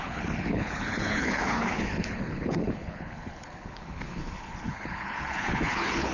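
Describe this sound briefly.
Road traffic passing: a car and a coach go by, tyre and engine noise swelling and fading several times, the loudest pass late on. Wind buffets the microphone.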